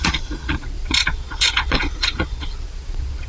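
Socket ratchet wrench clicking in short, irregular runs as a nut on the fuel filter retainer is turned down.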